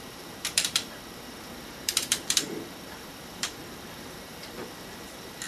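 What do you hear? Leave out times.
Plastic clicks and clacks of a Lego Technic 8448 Super Convertible's parts being worked by hand.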